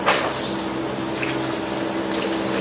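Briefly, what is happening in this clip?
Water running from a garden hose, spraying and splashing onto a wet rubber floor mat and into a drain as a steady hiss, with a faint low hum underneath.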